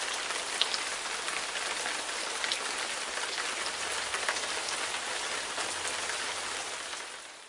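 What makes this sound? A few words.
rain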